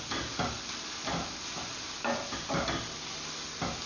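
Shredded cabbage sizzling in oil in a frying pan, stirred and turned with a wooden spoon: a steady sizzle with repeated scraping strokes, roughly one or two a second.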